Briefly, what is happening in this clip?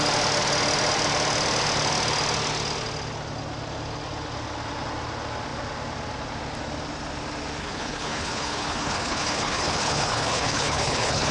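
1991 Ford L8000's six-cylinder diesel engine idling steadily just after starting.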